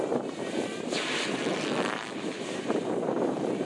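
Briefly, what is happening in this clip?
Radio-controlled model airplane's engine and propeller buzzing in flight overhead, the sound swelling and fading as the plane manoeuvres.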